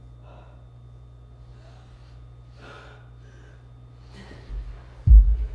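A person on the floor gasping and breathing hard in separate breaths. About four and a half seconds in, the body rolls over on the rug with a heavy low thud and some shuffling.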